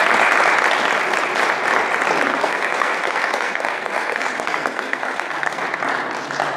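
Audience applauding: dense clapping from many hands that starts loud and gradually dies away near the end.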